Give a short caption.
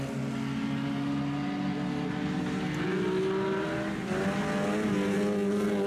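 Several race-car engines running hard together on a dirt speedway, each pitch climbing and dropping as the cars accelerate down the straights and lift for the corners.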